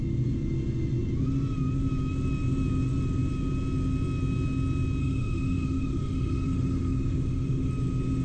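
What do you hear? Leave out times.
New Holland tractor's engine and drivetrain running steadily at road speed, heard inside the cab while hauling a trailer of barley. A whine over the hum slowly falls in pitch.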